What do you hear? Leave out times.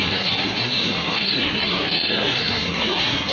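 Steady hiss of water spraying from a garden hose.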